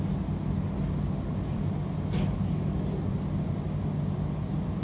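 Steady low electric hum and air noise from running room fans and an air conditioner. One faint, brief rustle comes a little after two seconds in.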